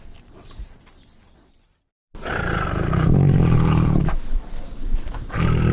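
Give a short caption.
Tiger roaring.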